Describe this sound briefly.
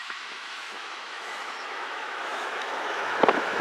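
Steady road and wind noise from a car driving along.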